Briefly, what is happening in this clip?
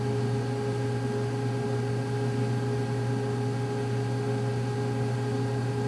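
CNC mill spindle driving a 3/4-inch ball-nose cutter on a long 6½-inch shank through Ren Shape tooling board. It makes a steady howl with several held tones, from vibration through the long-reach cutter.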